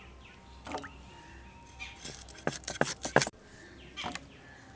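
A blade chopping into a raw green mango to split it in half, its stone already hard: a series of sharp knocks, a few spaced out and a quick cluster in the middle.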